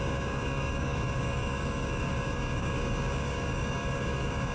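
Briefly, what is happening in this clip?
Steady electrical hum with several fixed high tones over a faint hiss, from an ultrasonic bath and probe setup running with a small circulation pump.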